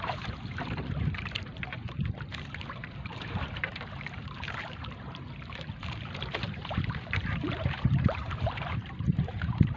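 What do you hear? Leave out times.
Wet fishing net being hauled in by hand over a boat's wooden gunwale, rustling, with water dripping and splashing off the mesh. Wind buffets the microphone in irregular gusts.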